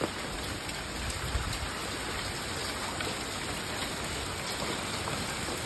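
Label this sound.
hail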